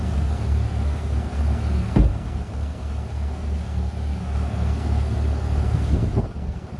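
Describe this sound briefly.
Steady low engine rumble of a sightseeing boat under way, under a hiss of wind and water.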